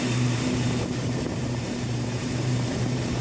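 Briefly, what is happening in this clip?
Motorboat engine running at a steady cruising speed with a constant low hum, over the rush of the boat's churning wake.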